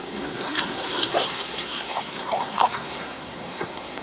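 Water poured from a jug into a washbasin, faintly trickling and splashing.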